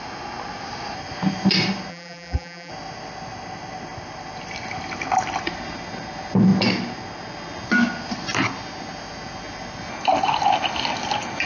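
Cups and a glass teapot handled on a table: several separate clinks and knocks as they are picked up and set down, with tea poured into a small cup.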